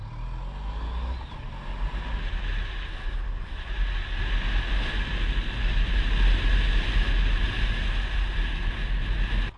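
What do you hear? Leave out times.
Honda ST1300 motorcycle riding along with heavy wind noise on the mounted camera's microphone.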